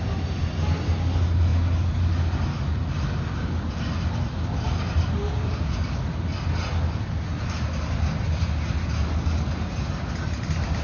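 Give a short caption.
Freight cars of a long train rolling past at close range: a steady, continuous low rumble of steel wheels on the rails.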